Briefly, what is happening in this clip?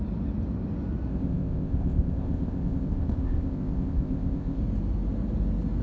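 Steady engine and airflow noise heard inside the cabin of an Airbus A320-family jet airliner on final approach.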